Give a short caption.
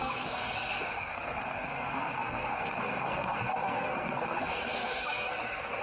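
Scuba diver breathing through a regulator, heard underwater through the camera housing.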